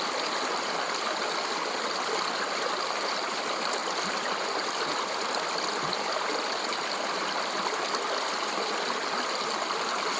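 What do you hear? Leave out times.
Fast, shallow mountain stream rushing and splashing over rocks and small drops between boulders, heard close up. It is a steady, even rush of water throughout.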